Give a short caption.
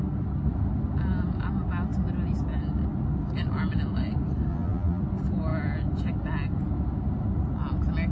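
Steady low road and engine rumble inside a moving car's cabin, with a woman talking over it.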